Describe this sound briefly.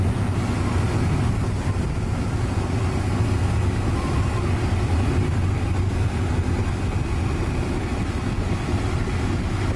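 Casey Jr. Circus Train miniature ride train running along its track, heard from a passenger car: a steady low rumble of the moving train.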